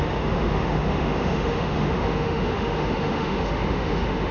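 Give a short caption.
Double-stack container freight wagons rolling past on the rails: a steady, even noise of wheels running on track.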